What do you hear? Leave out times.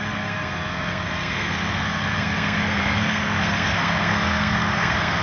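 NEXAT wide-span tractor's engine running steadily as it drives across the field: an even mechanical noise over a constant low hum.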